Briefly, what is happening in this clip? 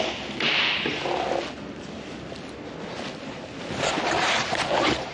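Handling noise from a handheld camera being carried with a knit sleeve against it.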